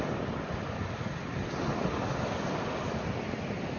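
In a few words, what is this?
ocean waves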